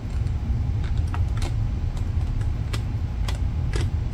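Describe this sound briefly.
Gloved hands handling and turning a cardboard box: scattered light taps and clicks.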